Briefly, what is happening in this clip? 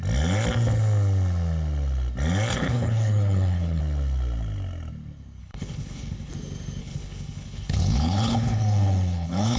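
Audi S3 8V's turbocharged 2.0-litre four-cylinder engine and exhaust, revved from idle in seven quick blips. Each rev climbs sharply and falls back more slowly.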